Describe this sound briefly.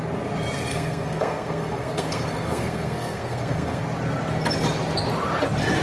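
Factory workshop noise.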